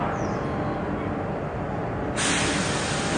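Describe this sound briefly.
Birds calling over a steady low rumble.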